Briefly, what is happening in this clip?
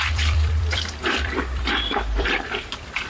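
Clothes being hand-washed in a plastic basin: wet fabric scrubbed, squeezed and lifted, with irregular splashes and sloshing water.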